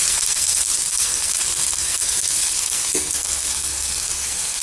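Cubes of idli with onion, chilli and spices frying in oil in a nonstick pan over a gas flame: a steady sizzle with scattered light crackles.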